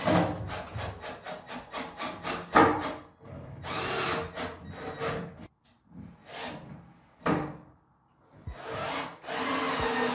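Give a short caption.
Small cordless drill-driver, set low, driving Phillips screws into the wooden bed base to fix the casters.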